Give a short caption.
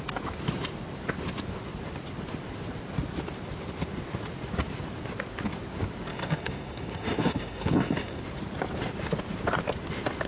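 Wires and plastic connectors being handled in a car's wiring harness under the dashboard: scattered faint rustles and taps, with a few sharper plastic clicks.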